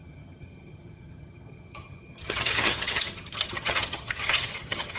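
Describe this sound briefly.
A block of dry, uncooked instant ramen noodles crackling as it is broken and crumbled by hand, in two bouts of dense crisp clicks.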